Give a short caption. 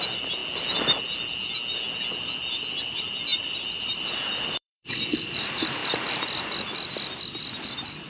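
Night insects, crickets, trilling steadily in a continuous high chorus.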